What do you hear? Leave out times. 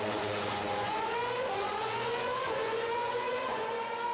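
Lotus Renault R30 Formula One car's 2.4-litre V8 accelerating hard away, climbing through the gears.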